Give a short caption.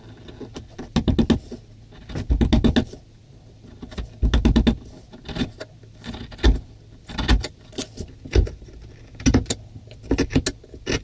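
A narrow chisel pares and scrapes into beech wood in short separate strokes.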